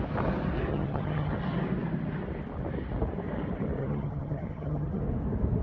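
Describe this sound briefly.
Fighter jet flying past low.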